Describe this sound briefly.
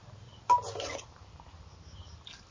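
Hot water being poured from a steel bowl into an aluminium wok of chicken, a faint splashing pour.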